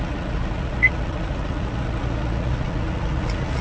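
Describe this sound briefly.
Mercedes W212 E250's 2.2 four-cylinder diesel engine idling steadily just after a cold start, heard from inside the cabin.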